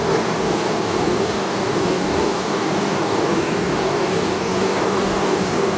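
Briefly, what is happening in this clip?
A crowd of honeybees buzzing at a hive entrance, many flying close by: a steady, dense hum.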